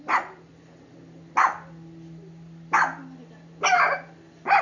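Shih Tzu barking: six sharp, high barks at uneven intervals, the fifth one a little longer.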